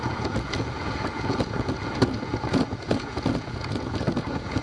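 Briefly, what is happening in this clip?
Dog sled moving along a snowy trail: a steady scraping hiss of the runners over the snow, with frequent small knocks and rattles from the sled.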